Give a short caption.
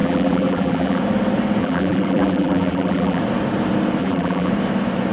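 Steady hum inside a moving passenger train carriage, the running noise of the train mixed with its air conditioning, with a few low droning tones that stay even throughout.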